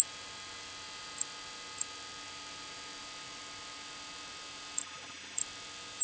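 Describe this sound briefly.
A steady, continuous pure sine-wave test tone at 7968 Hz, a single high-pitched whistle-like note held at constant level, used for checking speakers and headphones.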